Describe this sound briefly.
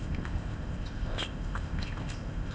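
Close-miked eating sounds: biting and sucking at a red-braised beef marrow bone, with many short wet clicks and smacks. A steady low hum runs underneath.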